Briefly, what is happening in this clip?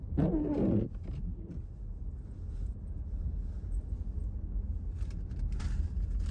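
A car driving slowly on a snow-covered street, heard from inside the cabin as a steady low rumble.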